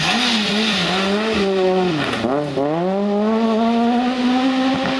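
Citroën C2 rally car's engine at high revs on a gravel stage, its note dipping briefly several times, then dropping sharply about two seconds in as it slows for the corner. It then climbs steadily as the car accelerates away. Gravel hiss from the tyres can be heard while the car approaches.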